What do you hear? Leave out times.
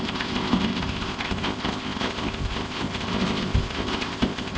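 Moderate summer rain falling steadily on a roof window, a dense, even run of small drop ticks with no thunder.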